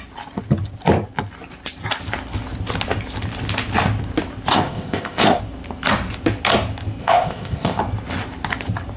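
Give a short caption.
Clear blue slime being poked, pressed and squeezed by hand, giving a string of sharp wet pops and clicks.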